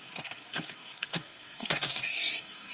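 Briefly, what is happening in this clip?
Computer keyboard typing: a dozen or so irregular keystrokes, some in quick runs of two or three.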